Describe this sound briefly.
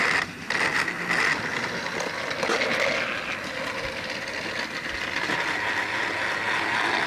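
Battery-powered TrackMaster toy engine James running along plastic track, a steady motor whir with track rattle.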